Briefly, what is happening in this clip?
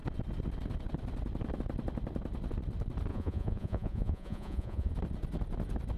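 Bell UH-1 Huey helicopter in flight, heard from inside the open-doored cabin: the main rotor's fast, even chop over the steady engine noise.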